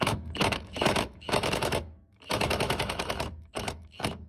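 Cordless impact wrench hammering in about eight short bursts of rapid rattling, working the cartridge oil filter housing cap loose through a cap-wrench adapter.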